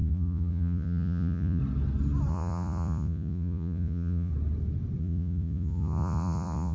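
Pug snoring in its sleep: slow snoring breaths about every three and a half seconds, over a steady low rumble.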